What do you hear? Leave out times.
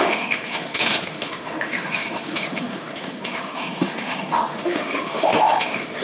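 Two people eating rice with their hands from steel plates: chewing and mouth noises with scattered light clicks and taps of fingers and food against the metal plates.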